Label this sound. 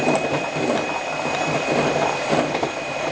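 hand mixer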